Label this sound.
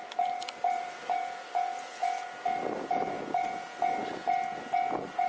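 crossing bell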